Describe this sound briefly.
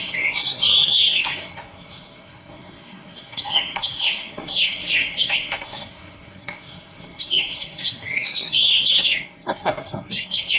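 Birds chirping in short clusters of high calls throughout, with a few light knocks here and there.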